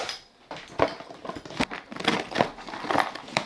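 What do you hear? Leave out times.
Cardboard shipping box being torn open by hand: a run of irregular ripping, crackling and rustling of cardboard and packing tape as the flaps are pulled apart and an item is lifted out.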